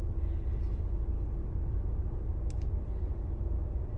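Steady low rumble of a car's cabin, with a faint click a little over halfway through.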